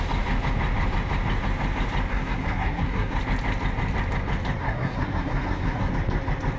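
A fishing boat's engine running steadily, an even, rapid chugging.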